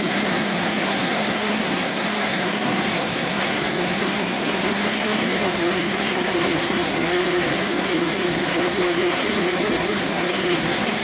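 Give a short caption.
Steady machinery noise in a thermoforming plant: a continuous motor hum with a few steady tones over a broad hiss.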